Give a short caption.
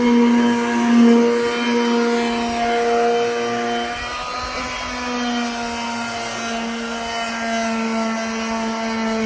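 A steady machine hum at a fixed pitch, with small swells in level.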